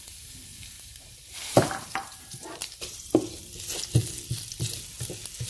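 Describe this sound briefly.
Garlic cloves sizzling in hot oil in a nonstick frying pan, with a wooden spatula scraping and tapping against the pan at irregular moments as it crushes them.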